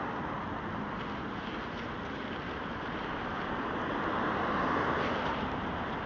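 Road traffic on a multi-lane street: a steady noise of car tyres and engines, swelling as a car passes close about four to five seconds in.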